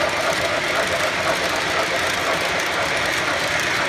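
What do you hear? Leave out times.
Cars of a long model passenger train rolling past on the track.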